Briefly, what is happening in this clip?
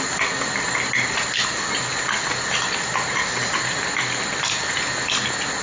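Mushrooms frying in oil in a pan: a steady sizzling hiss with scattered sharp crackles and pops.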